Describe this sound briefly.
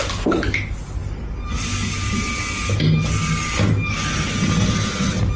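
LEGO Spike Prime driving base's motors whirring as the robot drives a square, with short pauses as it switches between moves. A few light clicks come just before the motors start.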